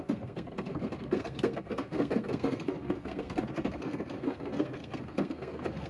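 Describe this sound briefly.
Rain on a parked Mercedes heard from inside the cabin: a dense, irregular pattering of drops.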